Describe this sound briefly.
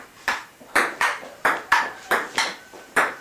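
Table-tennis rally.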